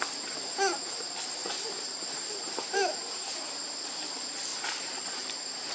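Two short calls from a baby macaque, about two seconds apart, each rising and falling in pitch, over a steady high buzz of forest insects.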